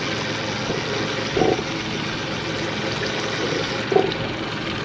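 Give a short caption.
A boat's engine running steadily, under an even rushing noise.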